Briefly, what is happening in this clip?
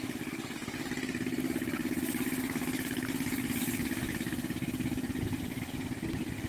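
Small engine of a hand-held brush cutter running steadily.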